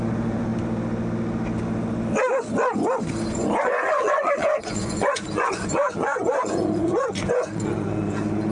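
Standard poodle barking and yipping in a car cabin: a quick run of about a dozen short calls starting about two seconds in and stopping near the end. The car's engine drones steadily under it.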